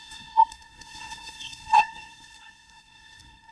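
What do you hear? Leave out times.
Hunting hound barking at quarry holed up in the rocks.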